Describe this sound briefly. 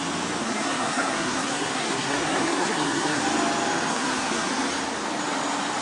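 Road traffic: a motor vehicle passes.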